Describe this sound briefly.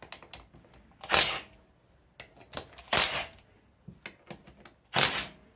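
Compact cordless power tool spinning out the 10 mm bolts of a Predator 212 engine's crankcase side cover in a crisscross pattern.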